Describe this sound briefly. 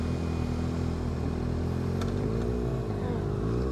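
Inline-four sportbike engines idling at a stop.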